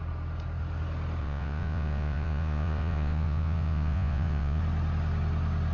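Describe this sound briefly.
Case 580L backhoe loader's four-cylinder diesel engine running steadily.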